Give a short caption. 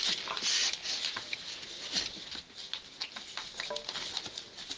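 A litter of four-week-old bull terrier puppies play-fighting, their paws scrabbling and pattering on fleece bedding in a constant run of small irregular scuffs and clicks, with a few short puppy squeaks.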